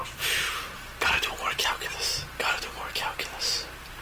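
A man laughing softly under his breath in breathy, whispered puffs, with a sharp click about a second in.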